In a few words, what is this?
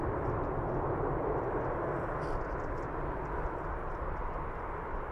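jet airliner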